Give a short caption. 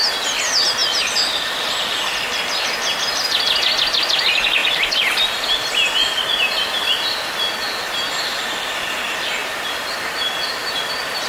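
Several songbirds singing at once, faint: overlapping trills and rapidly repeated high notes.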